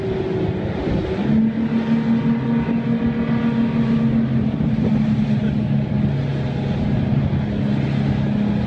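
Outboard motor on a fishing boat under way at speed: a steady engine drone over the rush of the wake and wind. About a second in, the drone settles onto a slightly different pitch and holds there.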